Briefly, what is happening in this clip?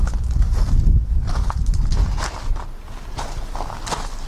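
Footsteps crunching on loose gravel in an irregular walking rhythm.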